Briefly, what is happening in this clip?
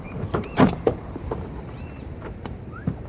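First-generation Chevrolet Corvette roadster's door: a run of latch clicks and knocks as it is opened.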